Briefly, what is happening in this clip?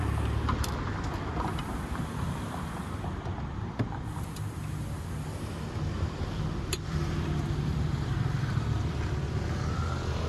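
Street traffic.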